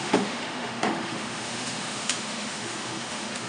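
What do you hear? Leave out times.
Fish pieces deep-frying in a fryer of hot oil: a steady sizzle.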